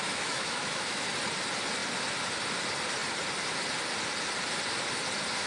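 Steady, even rush of a tall waterfall plunging into a deep pool.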